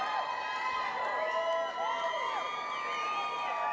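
Concert audience cheering and screaming, with many high voices overlapping in rising and falling shouts at a steady, loud level.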